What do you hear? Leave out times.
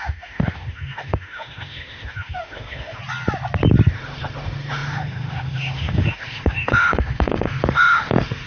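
Young grey francolins giving many short, soft chirping calls, scattered and overlapping.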